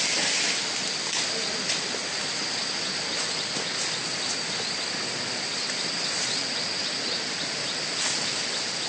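Outdoor rural ambience: a steady high-pitched insect drone, broken by a few sharp clicks or knocks, one about a second in and one near the end.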